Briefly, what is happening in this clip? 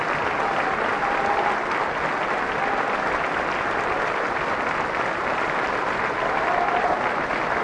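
Opera audience applauding steadily, with scattered shouts from the crowd over the clapping.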